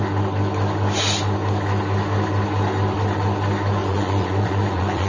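Steady low hum in a small room, with one short hiss about a second in.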